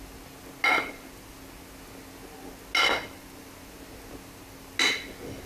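A spoon knocked against a bowl's rim three times, about two seconds apart, each a sharp clink that rings briefly, as flour is shaken off it into the batter.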